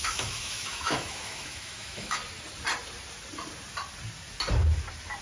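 Scattered light clicks and clinks of a serving spoon against plates as rice pilaf is dished out, with a dull low thump about four and a half seconds in.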